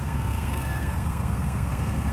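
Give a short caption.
Helicopter engine and rotor droning steadily in flight, heard from inside the cabin; the noise is loud and heaviest in the deep bass.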